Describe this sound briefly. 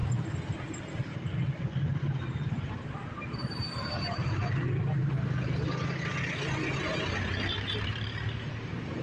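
Slow street traffic heard from a moving motorcycle: small engines of motorcycles, tricycles and cars running at low speed.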